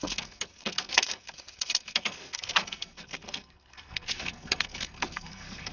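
Freshly caught flathead fish flapping and slapping inside a plastic fish crate, a quick, irregular run of wet slaps and knocks. A boat engine hums low underneath, growing a little louder in the second half.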